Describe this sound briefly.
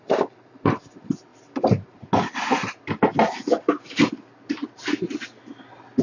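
Trading cards in plastic holders being handled: irregular clicks, taps and rustles.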